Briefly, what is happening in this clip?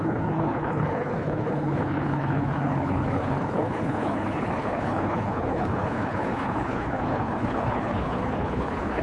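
Steady roadside traffic noise from passing cars.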